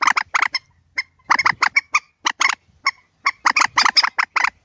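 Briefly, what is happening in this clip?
Common moorhen lure call.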